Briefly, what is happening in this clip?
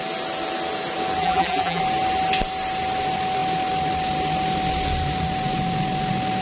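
TIG welding arc from a Stahlwerk InMIG-6LV multi-process welder, burning steadily as filler rod is fed into a steel joint.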